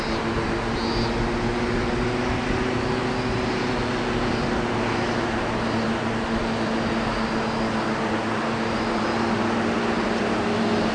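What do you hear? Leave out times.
Distant diesel locomotive working under power as it hauls a sightseeing train away from a station, heard as a steady engine drone that wavers slightly in pitch.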